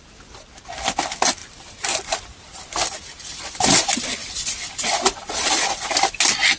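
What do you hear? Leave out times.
A small hard-shell bag being unzipped and handled, its strap and contents pulled out: irregular scratchy rasps and rustles.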